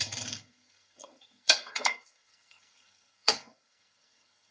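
Wooden spatula knocking and scraping against a nonstick wok as spaghetti is tossed into tomato sauce, in three short clattering bursts.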